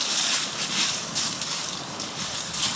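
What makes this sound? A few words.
footsteps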